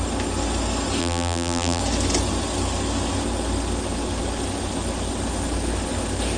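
Veterinary nebulizer and oxygen-therapy equipment running for a cat's inhalation treatment: a steady low mechanical hum with a faint hiss.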